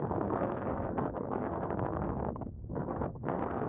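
Wind blowing across the microphone, a steady loud noise that eases briefly twice near the end.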